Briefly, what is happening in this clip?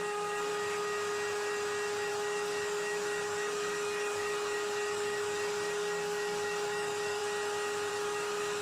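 High-speed CNC router spindle running with a steady high-pitched whine, while the dust extraction runs under it as a constant rushing hiss.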